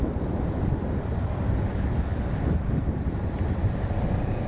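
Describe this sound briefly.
Motorcycle engine running at low speed, heard from a camera mounted on the bike.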